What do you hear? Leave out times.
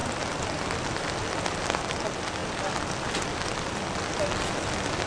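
Steady rain falling, a continuous hiss dotted with many small drop ticks.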